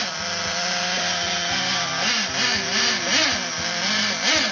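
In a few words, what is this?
model engine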